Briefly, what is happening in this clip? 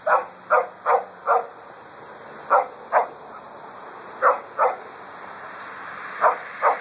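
Small chihuahua barking sharply at a passing truck and trailer, about fourteen high-pitched barks, mostly in quick pairs.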